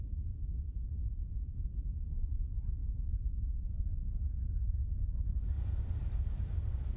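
Distant low rumble of a climbing Soyuz rocket's engines, its four strap-on boosters and core stage still burning. A faint hiss joins about five and a half seconds in.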